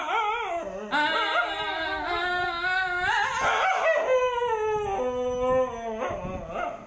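A dog howling along with a man singing: the dog's long howls waver and slide up and down in pitch, while the man holds steady notes near the start and again about five seconds in.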